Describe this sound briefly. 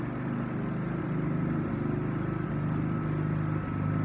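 Petrol walk-behind lawn mower engine running steadily while mowing.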